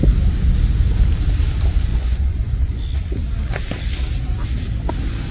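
Outdoor ambience: a low wind rumble on the microphone under a steady, high-pitched insect trill, with a few faint footstep scuffs on pavement.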